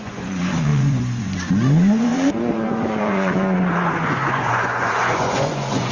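Hill-climb race car engines at high revs. The pitch drops as the car brakes and shifts down, then climbs again under acceleration. About two and a half seconds in, a cut brings in another car running at steadier revs.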